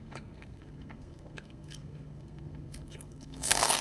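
Chewing with small, faint mouth clicks, then about three and a half seconds in a loud crunch as teeth bite into the puff-pastry crust of a beef Wellington.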